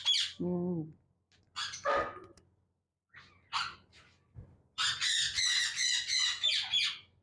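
Caged lovebirds squawking in shrill, harsh bursts, ending in a long run of dense screeching from about four and a half seconds in. A short, lower-pitched call comes about half a second in.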